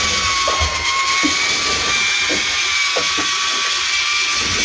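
A motor running steadily, giving a constant high whine over an even hiss, with a few faint low knocks.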